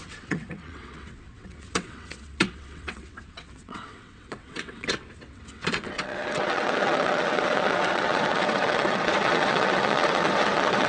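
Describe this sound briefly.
Metal parts clinking and knocking as a roller and its shaft are handled.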